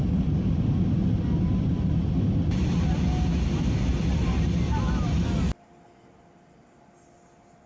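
Jet airliner cabin noise in flight: a loud, steady, deep rumble of engines and rushing air heard from a window seat, turning brighter about three seconds in. Near the end it cuts off suddenly to a much quieter, low cabin hum.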